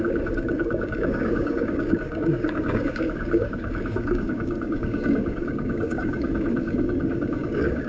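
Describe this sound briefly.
A motor's steady pulsing drone carried through the water and heard underwater, muffled and even throughout.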